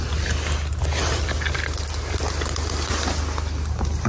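Raccoons chewing and cracking almonds in the shell, with a few sharp crunches about halfway through.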